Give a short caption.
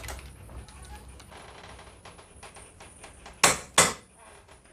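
Steel hand tools being handled.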